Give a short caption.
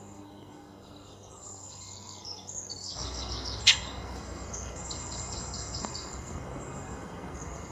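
Small birds singing high, rapid trills of quickly repeated notes, in bursts, over outdoor background hiss.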